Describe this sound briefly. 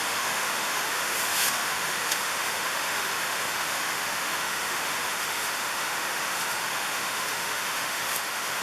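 Steady rain falling, an even hiss, with a few faint sharp clicks.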